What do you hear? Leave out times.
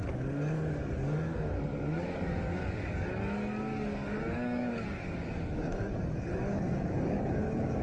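Snowmobile engine running at speed, its pitch rising and falling as the throttle is opened and eased off several times, with a steady rumble of the sled underneath.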